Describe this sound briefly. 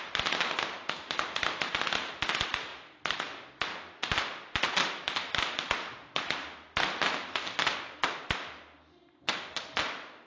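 A long string of Tết firecrackers burning down.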